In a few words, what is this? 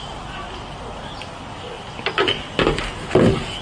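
handling noise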